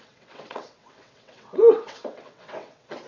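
A knife cutting through packing tape on a cardboard shipping box, in a run of short scratching strokes. About one and a half seconds in there is one louder, brief, slightly pitched scrape or squeak.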